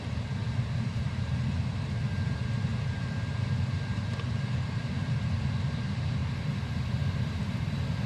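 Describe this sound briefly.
Claas Lexion 7400 combine harvester running under load while harvesting barley: a steady drone with a faint high whine over it, growing slowly louder as the machine approaches.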